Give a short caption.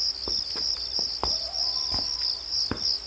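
Crickets chirping in a steady, evenly pulsing chorus, with faint scattered taps beneath.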